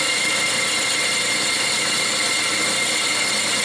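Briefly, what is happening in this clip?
Clausing metal lathe running steadily at about 600 rpm while a lathe tool takes a power-fed turning cut on a brass bushing.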